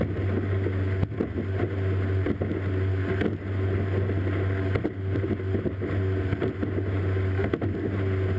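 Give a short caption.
Racing powerboat's outboard motor running flat out at a steady, unchanging pitch, recorded right beside the motor, over a constant rush of spray and water.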